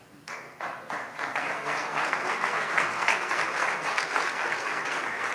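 Audience applauding: a few separate claps about half a second in, swelling into steady applause.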